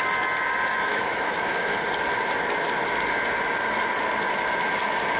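Long O-gauge model passenger train of Amtrak Amfleet cars and Dash 8 diesel locomotives running steadily on three-rail track: an even rolling noise from the wheels on the rails, with a steady whine.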